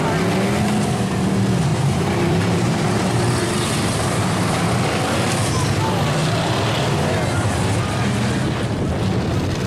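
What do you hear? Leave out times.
Many demolition derby car engines running and revving hard together, rising and falling in pitch again and again, with a few sharp bangs of cars crashing into one another.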